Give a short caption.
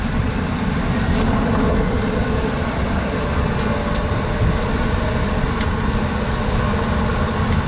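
Steady road and wind noise heard from under a moving car at its rear suspension: a continuous rumble of tyres on the road, with no engine note standing out.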